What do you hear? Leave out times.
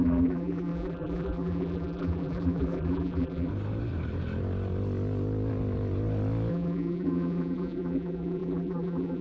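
Cannondale ATV's single-cylinder four-stroke engine being ridden hard on a dirt track, its pitch rising and falling again and again as the throttle opens and closes through gear changes and corners.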